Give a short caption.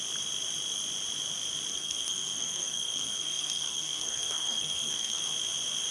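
Rainforest insect whine: a high, steady tone with overtones.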